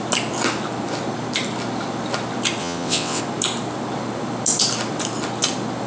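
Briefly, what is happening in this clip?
Close-up crunching and chewing of a raw mini sweet pepper stuffed with cream cheese and everything bagel seasoning.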